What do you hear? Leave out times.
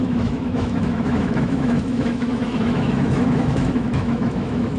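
A San Francisco cable car rolling along its track, heard from on board: a steady low rumble with frequent clicks and rattles.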